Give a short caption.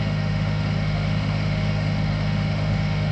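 Kubota D902 three-cylinder diesel engine of a compact tractor idling steadily.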